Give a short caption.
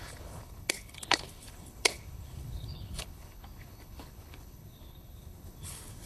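Hand work fitting plaster stop beads and measuring against a window frame: scattered sharp clicks and knocks.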